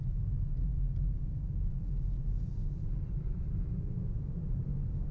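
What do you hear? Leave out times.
Honda Clarity accelerating hard from a stop in electric (EV) mode, Normal drive setting, heard from inside the cabin.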